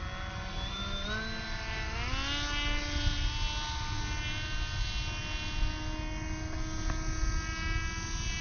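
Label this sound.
RC plane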